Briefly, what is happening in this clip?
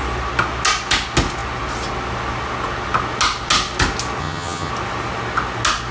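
Kitchen knife chopping garlic on a wooden cutting board: irregular runs of sharp knocks over a steady hum.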